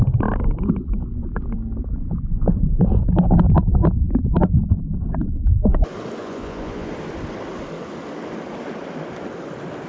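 Close splashing and sharp knocks over a low rumble of wind and handling on the microphone. About six seconds in this cuts off suddenly and gives way to the steady rush of a river.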